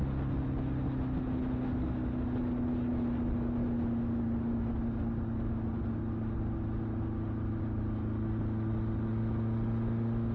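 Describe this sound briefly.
1976 Kawasaki KZ1000's air-cooled inline-four engine running steadily on the road under heavy wind rush on the microphone.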